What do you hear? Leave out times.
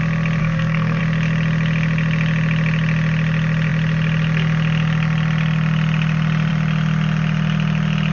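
Boat's generator engine running steadily in a floor hatch, loud and humming with its housing open.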